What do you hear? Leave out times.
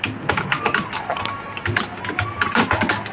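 Typing on a computer keyboard: a few scattered key clicks.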